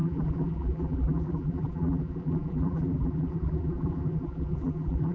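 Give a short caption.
Steady low cabin roar inside a Boeing 737 MAX 8 on descent: the CFM LEAP-1B engines and airflow as heard from a window seat just behind the wing.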